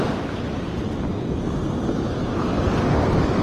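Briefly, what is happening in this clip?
Ocean surf breaking and washing up the sand, with wind buffeting the microphone.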